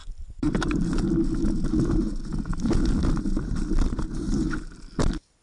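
Specialized Stumpjumper 6Fattie mountain bike ridden along a wet, muddy forest trail: a loud, dense rumble of tyres and bike rattle, with sharp clatters from bumps. It starts about half a second in and cuts off suddenly near the end.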